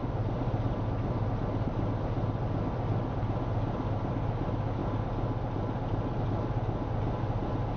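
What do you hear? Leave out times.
Class 25 diesel locomotive's Sulzer six-cylinder engine idling with a steady low throb, heard from the carriages behind it.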